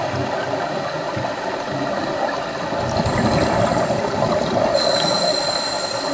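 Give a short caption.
Scuba diver breathing through a regulator underwater.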